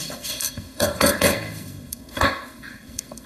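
About five sharp metallic clicks and taps as an outboard carburetor body is handled and a small steel check ball comes out of it. Most of the clicks fall together about half a second in, with a last one about two seconds in.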